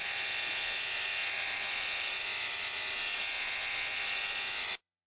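Tattoo machine buzzing steadily, starting abruptly and cutting off sharply about four and a half seconds in.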